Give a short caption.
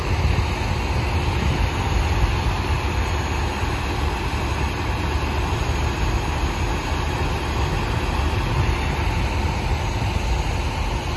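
Steady low rumble of parked diesel semi trucks idling, an even drone with no breaks.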